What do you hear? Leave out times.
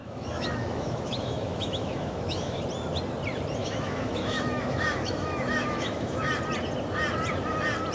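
Birds calling in a wetland: many short, quick chirps and whistles, some repeated in rows, over a steady background hiss, with a few longer low steady tones.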